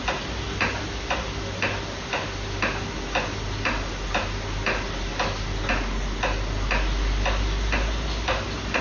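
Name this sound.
wall clock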